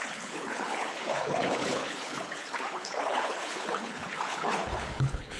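Water splashing and trickling around a sea kayak as it is paddled on calm sea water, uneven and wet rather than steady. A dull knock about four and a half seconds in.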